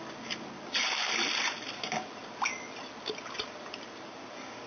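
Water poured from a 2-cup measuring cup into a 5-gallon bucket: one quick splashing pour about half a second in, followed by a few light knocks.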